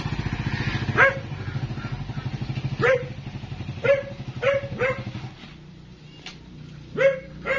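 Motorcycle engine idling with a steady low putter that stops about five and a half seconds in, as the motorcycle with its loaded cart is brought to a halt. A dog barks sharply about seven times over it, the loudest sounds.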